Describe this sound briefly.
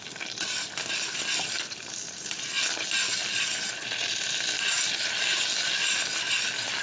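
Butter melting and sizzling in a stainless steel pot over low heat, stirred with a metal spoon that clinks and scrapes against the pot.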